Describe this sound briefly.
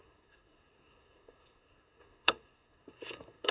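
A rifle's action being worked by hand, recorded through the scope-mounted camera.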